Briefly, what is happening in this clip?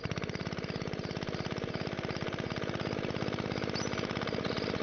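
Tractor engine chugging steadily at a fast even rate.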